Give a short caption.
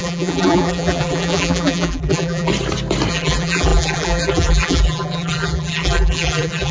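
A spoon stirring thick praline candy and pecans in a stainless steel pot, scraping and clicking against the metal over and over.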